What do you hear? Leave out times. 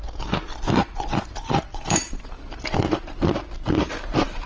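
Hard white ice being bitten and chewed close to the microphone.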